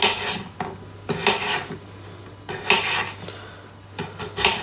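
A kitchen knife slicing through small salad potatoes, each cut ending in a sharp click of the blade on a hard chopping board; about seven or eight cuts at an uneven pace.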